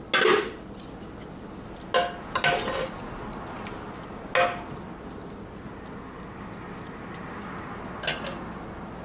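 Metal slotted serving spoon clinking against the cooker pot, about five sharp knocks with a short ring, the loudest about half a second in, as ribs and gravy are scooped out.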